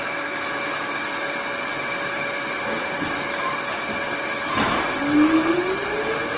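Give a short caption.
Pullman-Standard R46 subway car running on its line, heard from inside: a steady hum of several constant tones over rolling noise.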